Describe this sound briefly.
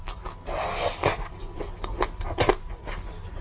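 Close-miked eating: mouth sounds and chewing of seeds, with a spoon scraping a glass bowl, making many small crackles and clicks.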